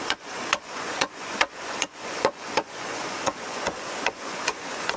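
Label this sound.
machete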